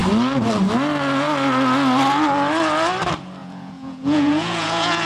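Porsche 911 GT3 rally car's flat-six engine at high revs, its pitch dipping and climbing again about half a second in, then rising slowly. It cuts off abruptly past the middle, and a second rally car's engine comes in loudly about a second later.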